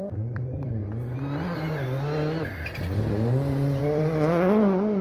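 Rally car engine under hard throttle on a gravel stage. The pitch drops about a third of a second in, dips again midway, then climbs and is loudest near the end as the car comes past, with gravel and stones thrown by the tyres.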